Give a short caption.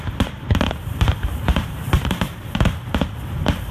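Starmine fireworks barrage.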